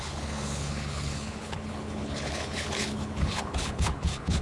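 A wooden cabinet door being handled on a padded table while excess glue is wiped off its edge with a tissue: faint rubbing, then several knocks from about three and a half seconds in. A low steady hum sits underneath.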